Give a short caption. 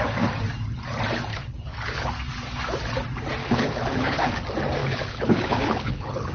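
Muddy floodwater splashing and sloshing around a small plastic kayak, mixed with voices making brief wordless sounds.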